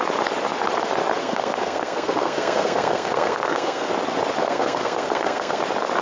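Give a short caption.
Steady rush of wind and road noise while riding a bicycle at speed, with many small crackles and buffets throughout.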